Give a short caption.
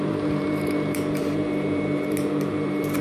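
Electric sewing machine running as a seam is stitched: a steady motor hum with a fast even stitching rhythm, and a few sharp clicks.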